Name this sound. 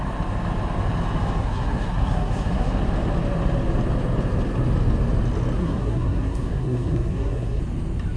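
rumble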